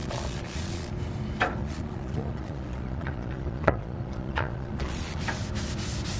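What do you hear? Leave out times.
Rag and bristle brush rubbing over bare plywood as stain is wiped and brushed on: a steady scratchy rubbing with scattered light knocks.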